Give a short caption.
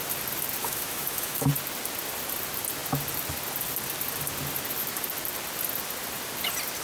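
Storm wind buffeting the microphone.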